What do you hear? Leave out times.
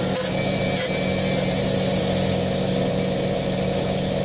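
Air compressor motor running steadily, a constant mechanical drone with a low hum and a higher steady tone.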